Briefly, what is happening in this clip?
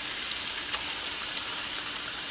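Raw chicken thighs sizzling in hot oil, loudest right after they go into the pan and growing gradually quieter.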